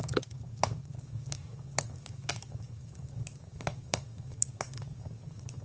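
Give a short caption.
Wood fire crackling in a wood-burning stove: sparse, irregular sharp pops and snaps over a low steady hum.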